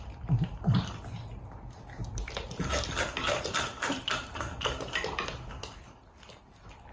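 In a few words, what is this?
cat toy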